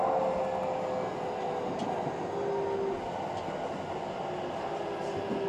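Keikyu 1000 series electric train running, a steady rumble with the whine of its traction motors gliding slowly down in pitch as the train slows.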